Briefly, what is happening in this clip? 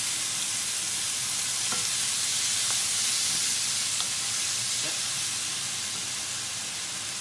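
Beef and broccoli sizzling hard in a hot wok with the sauce just added, while a wooden spatula stirs and scrapes them around the pan.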